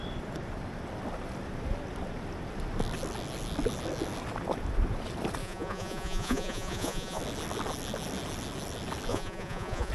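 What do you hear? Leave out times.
River current flowing and lapping over a shallow, rocky riffle, with scattered small splashes.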